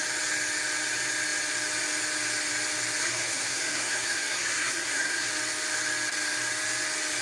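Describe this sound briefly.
Countertop blender motor running at speed, blending a thick concentrate of Irish moss, lemon, aloe and honey.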